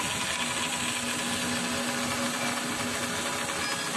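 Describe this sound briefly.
Horizontal metal-cutting band saw running, its blade cutting through stainless steel stock with a steady grinding hiss and a faint whine.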